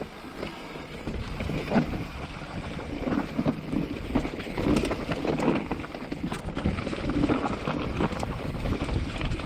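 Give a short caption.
Mountain bike descending a rocky trail: tyres rolling over rock with a constant rumble and many short knocks and rattles, and wind on the microphone.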